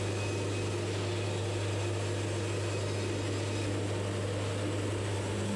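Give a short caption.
Wood-Mizer portable band sawmill running steadily, its engine droning as the band blade saws a board off a squared log.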